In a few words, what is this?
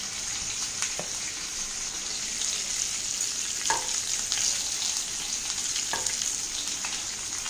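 frying food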